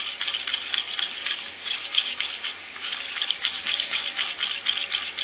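White plastic spoon stirring aloe vera gel and jojoba oil in a small bowl: quick, repeated scraping and clicking of the spoon against the bowl's sides and bottom.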